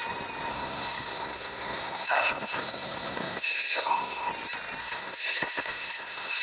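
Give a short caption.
Angle grinder cutting steel plate: a steady high whine over a grinding hiss.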